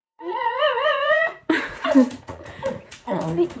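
Toy poodle whining once, a wavering high-pitched whine about a second long, excited as its breakfast is brought; then scattered clicks and rattles.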